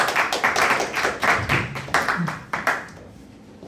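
A small audience clapping, dying away about three seconds in.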